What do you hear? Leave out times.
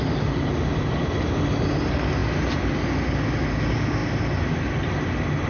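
Window-type air conditioner running with a steady low hum and rumble.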